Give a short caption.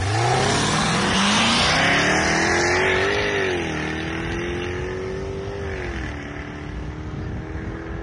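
Jaguar F-Type sports car engine, first running steadily at a low idle rumble.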